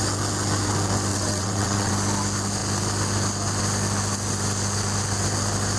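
Portable fire pump engine running steadily at high revs, driving water through the hoses, over the hiss of the water jets spraying.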